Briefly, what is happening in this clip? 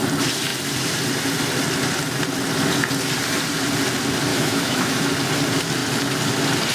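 Marinated meat sizzling loudly and steadily as it fries in a smoking-hot wok.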